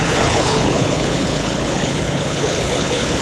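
Steady rumble of traffic and road noise while travelling along a city street, with no single event standing out.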